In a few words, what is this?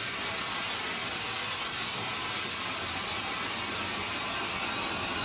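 locomotive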